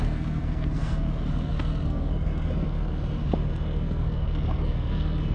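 Engine of a small pleasure boat chugging steadily as it passes, a low even 'tukh-tukh-tukh' beat.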